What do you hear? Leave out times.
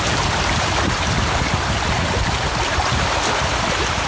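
Swollen woodland stream rushing steadily past a fallen log, a continuous wash of flowing water.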